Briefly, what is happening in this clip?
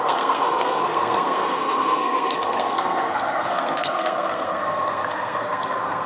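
Sound-fitted OO gauge Heljan Class 45 model diesel locomotive, its DCC decoder playing a Legomanbiffo Sulzer diesel engine sound through an EM1 speaker.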